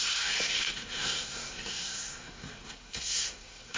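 A sheet of paper being folded and rubbed flat by hand against a cutting mat: a papery rubbing that fades over the first two seconds, with a sharp tick about a second in and a short scuff near the end.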